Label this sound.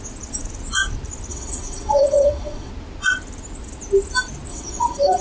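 sound art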